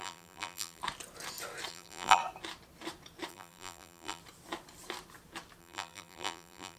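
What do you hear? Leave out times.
Close-miked chewing of crunchy, gelatinous sesame-marinated jellyfish.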